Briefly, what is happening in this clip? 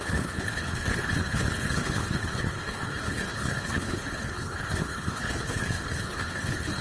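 Motorcycle riding at speed: steady engine and road noise under a heavy rush of wind on the microphone, easing slightly over the stretch.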